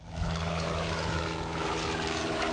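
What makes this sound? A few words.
airplane engine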